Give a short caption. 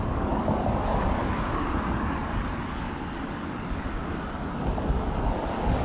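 Road traffic: a steady rumble of passing cars.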